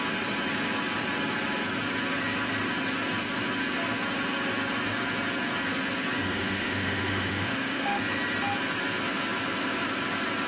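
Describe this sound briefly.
Tormach 15L Slant Pro CNC lathe running with a steady whirring hum, its tools moving into position.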